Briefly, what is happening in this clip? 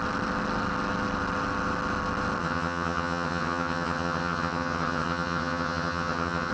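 Ultralight aircraft engine and propeller running steadily in level cruise flight, heard from the cockpit as an unchanging drone with a steady pitch.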